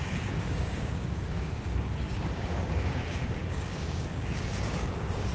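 Covered hopper cars of a Norfolk Southern freight train rolling past: a steady rumble of steel wheels on rail, with a few brief, faint higher squeals.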